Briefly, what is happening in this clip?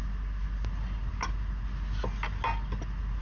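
Pipe wrench working on old threaded steel gas fittings at a meter: metal clicks, scrapes and knocks over a steady low rumble.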